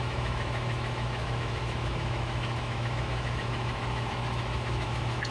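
Steady low mechanical hum, with a faint click about five seconds in.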